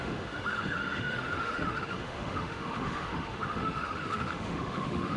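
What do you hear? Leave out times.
Fishing reel being cranked to bring in a hooked fish, its gears giving a continuous wavering whine that rises briefly in pitch late on, over the hiss of wind and surf.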